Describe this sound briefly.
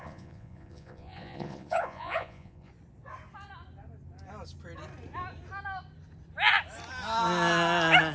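Dog barking and yipping repeatedly in short, high calls while it runs an agility course.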